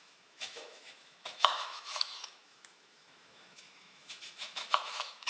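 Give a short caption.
Small kitchen knife slicing a lemon into rounds on a wooden cutting board, with sharp cuts and knocks of the blade on the board.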